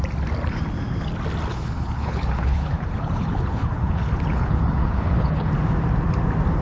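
Steady wind buffeting the microphone, a low rumble with a hiss over it, growing a little louder toward the end.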